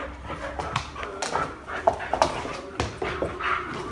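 Rhodesian Ridgeback playing, giving short whimpers and yips, with scattered clicks and scuffling throughout.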